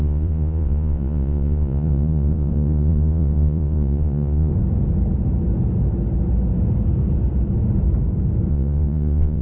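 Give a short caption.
Steady low rumble of wind and tyre-on-road noise from a bicycle being ridden along a paved road.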